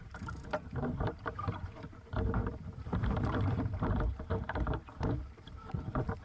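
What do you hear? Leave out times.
Water splashing and slapping irregularly against the hull of a small aqu@muse sailing dinghy under way on choppy water, with wind rumbling on the microphone.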